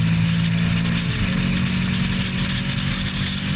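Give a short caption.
Onboard sound of a racing Volkswagen Superbug's engine running hard at high revs, with wind and road noise.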